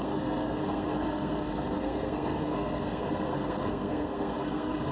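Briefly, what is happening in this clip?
Diesel-electric freight locomotives idling on a stopped train: a steady, unchanging engine hum holding one low tone.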